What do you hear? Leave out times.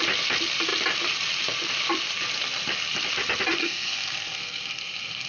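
Sliced onions and whole spices sizzling in hot oil and ghee in an aluminium pressure cooker, stirred with a spatula that scrapes and knocks against the pan in quick strokes.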